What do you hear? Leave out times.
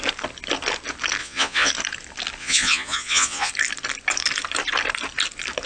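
Close-miked wet chewing of raw yellowtail sashimi, a dense run of small, irregular mouth clicks and smacks.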